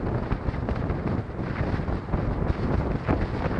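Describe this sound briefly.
Wind buffeting the microphone of a camera on a moving two-wheeler, over a steady road rumble, with a few sharp knocks.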